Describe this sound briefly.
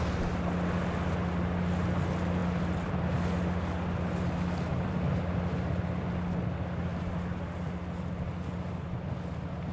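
Outboard motor of a rigid inflatable boat running under way: a steady low drone with wind and water hiss over it, slowly getting quieter.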